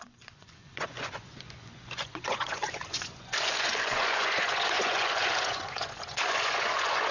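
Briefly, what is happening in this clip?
Small snail shells clattering and clinking together as hands rub and stir them, with water splashing and sloshing as they are washed in a plastic basin.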